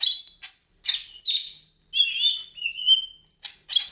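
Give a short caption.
Caged cucak ijo Medan (yellow-headed green leafbird) singing hard: a near-continuous stream of short, varied, fast-sweeping high notes with only brief pauses.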